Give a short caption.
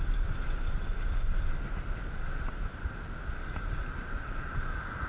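Bicycle ride noise: wind buffeting the microphone.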